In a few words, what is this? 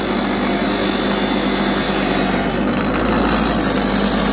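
bench grinder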